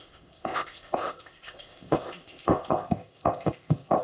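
Kitchen knife chopping parsley on a wooden cutting board: sharp knocks of the blade on the board, a couple at first, then a quick run of about four to five chops a second in the second half.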